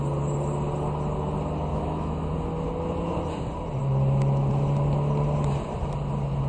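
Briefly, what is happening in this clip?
2016 Ford Focus RS's turbocharged 2.3-litre four-cylinder engine heard from inside the cabin, running under load on a track lap.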